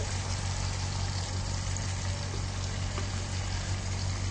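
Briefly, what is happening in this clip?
Aloo matar (potato and pea curry) cooking in a pan, with a steady sizzle and bubble over a low steady hum.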